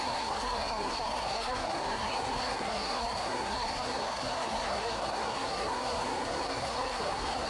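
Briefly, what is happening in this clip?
Forest river flowing steadily, a continuous even rush of water over stones. A constant thin high tone runs beneath it, and a few faint short chirps come and go.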